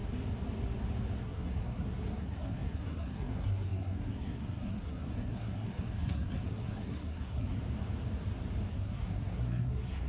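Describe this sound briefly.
City bus running, heard from inside the passenger cabin: a steady low engine and road rumble.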